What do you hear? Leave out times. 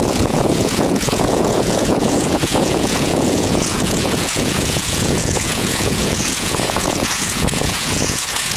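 Skis running fast over crusted spring snow, a steady rain-like hiss.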